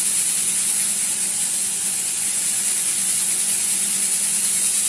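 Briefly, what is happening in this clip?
BEIBU 5XZ-8 gravity separator running with shelled corn on its deck: a steady hiss with a low hum underneath.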